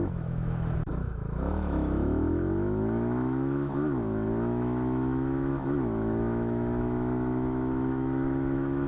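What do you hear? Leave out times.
RPS Condor 150cc single-cylinder four-stroke motorcycle engine accelerating through the gears, rising in pitch with several brief dips at the shifts.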